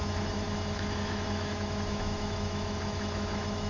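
Steady electrical mains hum over a low background hiss, unchanging throughout.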